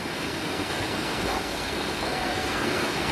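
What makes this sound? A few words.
whistle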